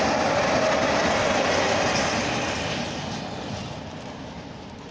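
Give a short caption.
Freight train of open-top wagons rolling past, its wheels rumbling steadily on the rails.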